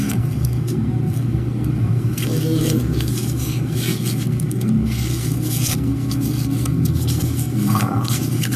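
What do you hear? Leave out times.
Scissors cutting through cardboard in a series of short, sharp snips and crunches, with paper and cardboard rustling as it is handled, over a steady low hum.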